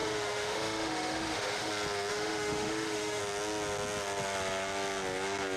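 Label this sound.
model airplane engine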